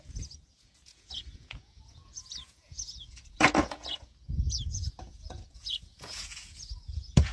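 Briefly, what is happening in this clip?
A small axe striking hard, stony ground in irregular single blows.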